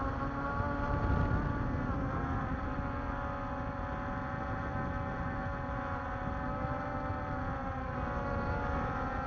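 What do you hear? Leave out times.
Walkera Scout X4 quadcopter's four brushless motors and propellers whining steadily in flight, heard from the onboard camera, over a low rushing noise.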